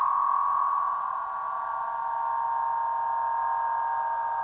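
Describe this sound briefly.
A 104-inch Aeolian wind harp, its strings sounding in the wind: several high tones are held together like a chord.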